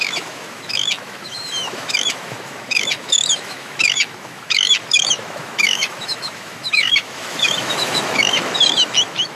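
Birds chirping in quick, repeated short calls over a steady low rushing background.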